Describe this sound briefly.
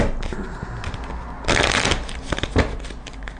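A small deck of divination cards being shuffled by hand: a run of soft card clicks and slaps.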